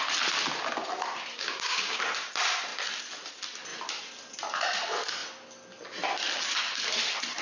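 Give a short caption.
A Rottweiler tearing at and chewing up a plastic frisbee, with irregular bursts of scuffling and chewing noise and dog vocalisations.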